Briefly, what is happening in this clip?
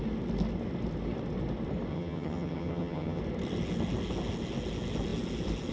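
Wind rushing steadily over the microphone of a camera on a road bike going downhill at about 20 to 30 mph.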